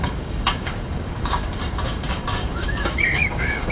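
Small metallic clicks and taps of brass nuts being handled and fitted onto an outboard's fuel tank. Near the end a bird chirps a quick run of short rising-and-falling notes.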